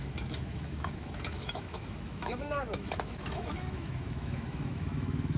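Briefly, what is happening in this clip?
Steel ladle scraping and clinking in an iron wok as Manchurian in sauce is stirred and sizzles.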